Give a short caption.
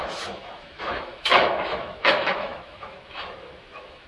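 Tin snips cutting 26-gauge galvanized steel sheet: an irregular run of sharp snipping clicks as the jaws close stroke after stroke, a few much louder than the rest.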